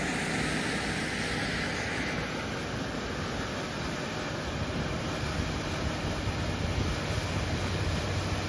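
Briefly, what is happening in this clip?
John Deere X9 combines harvesting barley as they pass close by.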